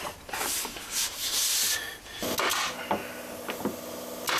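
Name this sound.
nail gun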